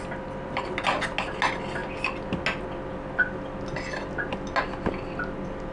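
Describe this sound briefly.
Metal fork and knife clinking and scraping against a plate while cutting through baked stuffed eggplant: an irregular scatter of sharp clinks over a faint steady hum.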